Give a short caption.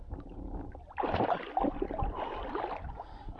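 Lake water splashing and sloshing around a swimmer.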